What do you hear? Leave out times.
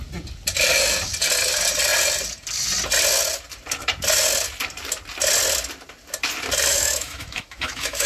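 Continual metallic clinking and rattling: many quick irregular knocks of metal on metal.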